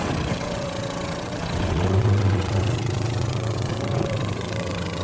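Small engine of a stripped-down Chevy S10 cab buggy running as the buggy drives across dirt, its low note growing steadier and stronger about two seconds in.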